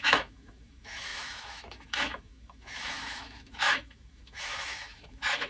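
Marker or highlighter tip drawing straight lines across planner paper, faint. There are four soft, scratchy strokes, each followed by a shorter, sharper scrape.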